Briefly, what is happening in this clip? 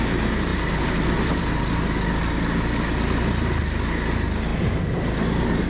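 Motorcycle engine running steadily while the bike rides slowly over a rocky dirt track.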